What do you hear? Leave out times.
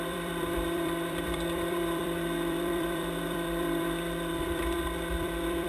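Junior dragster's single-cylinder engine running as the car rolls, under a heavy low rumble.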